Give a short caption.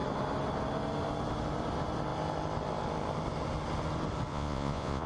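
Enduro motorcycle engine running at road speed, heard from on the bike with wind rush. Its pitch rises as it pulls through the gears.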